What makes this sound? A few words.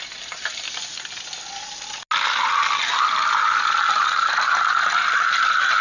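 fizzing soda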